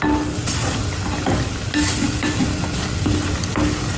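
A spatula stirring and scraping egg bhurji around a stainless steel pan, with about half a dozen sharp clicks of the spatula against the metal over a faint sizzle of the eggs frying.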